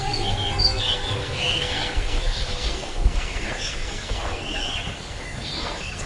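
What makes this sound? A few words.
birds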